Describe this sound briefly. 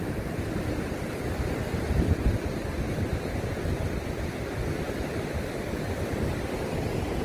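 Mountain river rushing steadily over shallow rapids, an even hiss of running water with an uneven low rumble underneath.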